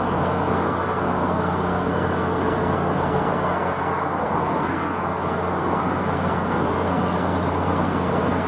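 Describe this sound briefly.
Loaded steel freight wagons rolling past on the rails: a steady, unbroken rumble of wheels on track, with a constant low diesel engine drone underneath.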